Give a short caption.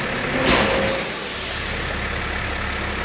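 Lorry engine idling.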